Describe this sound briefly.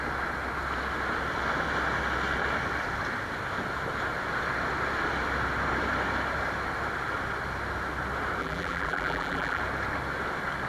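Small waves breaking and washing over sand and around rocks, a continuous hiss that swells and eases as each wave comes in, with a steady low rumble underneath.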